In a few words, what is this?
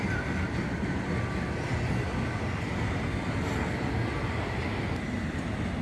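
freight train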